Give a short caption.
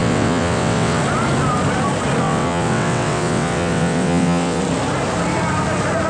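A pack of dirt-track stock cars racing, many engines running together at speed in a steady, loud wash, with voices mixed in.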